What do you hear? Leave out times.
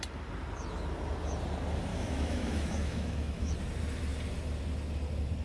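Wind blowing across the microphone.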